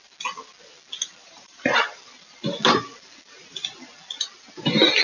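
Mostly quiet, with a few faint clicks at a computer; the sharpest click comes about two and a half seconds in, and a brief noisy sound follows near the end.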